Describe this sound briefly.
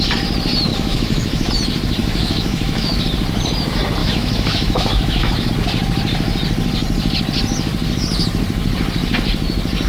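Wild birds chirping, many short high calls scattered throughout, over a steady low background hum.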